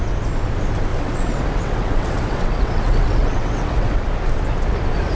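Strong wind buffeting the microphone: a loud, steady rushing rumble. Faint high chirps of small songbirds come through over it.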